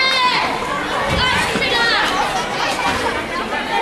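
Children shouting and chattering, with high-pitched calls rising and falling over the talk of a small crowd.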